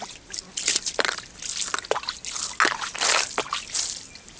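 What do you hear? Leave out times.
Water poured from small pots over leafy greens in a woven bamboo basket, splashing and dripping through the weave as the greens are rinsed.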